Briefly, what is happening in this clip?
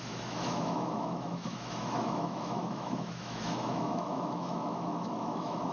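Radio receiver tuned to 500 kHz, its speaker giving a steady hiss with crackles of atmospheric static from lightning discharges in an approaching thunderstorm.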